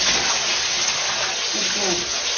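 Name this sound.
bathtub faucet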